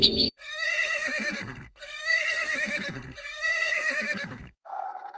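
High chirping cuts off under half a second in. Then an animal gives three identical high, wavering calls of just over a second each with short gaps, and a different, lower call starts near the end.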